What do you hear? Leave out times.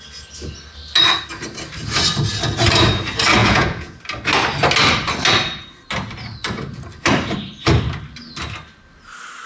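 A long thin aluminum strip being handled and fitted against a metal frame.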